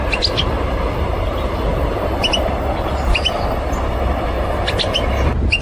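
European goldfinch calls: short, high chirps in small clusters about every second or two, five clusters in all. Behind them runs a steady rushing background noise that cuts off suddenly shortly before the end.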